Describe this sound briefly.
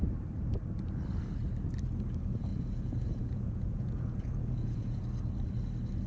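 Boat's outboard engine idling steadily, a low hum under wind buffeting the microphone.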